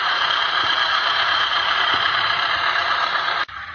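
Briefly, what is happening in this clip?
Model of a KAI CC206 diesel locomotive running along its track: a steady rattling hum of the small motor and wheels.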